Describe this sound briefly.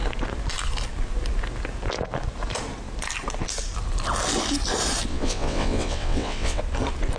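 Close-miked eating sounds: biting into and chewing a flaky pastry dipped in a dark sauce, with many sharp mouth clicks and crackles.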